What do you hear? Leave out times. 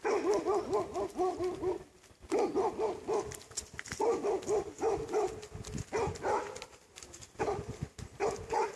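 A dog barking over and over in quick runs of barks.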